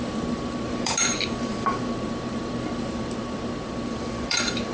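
A metal spoon clinking against glassware a few times as parsley is spooned from a small glass cup onto food in a glass baking dish. The clinks are sharp with a brief ring: two close together about a second in, a fainter one just after, and another near the end, over a faint steady hum.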